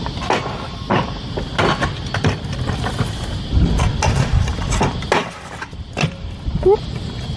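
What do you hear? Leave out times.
Stunt scooters rolling over rough concrete, with a scatter of sharp clacks and knocks as decks and wheels land and hit the ground and rails.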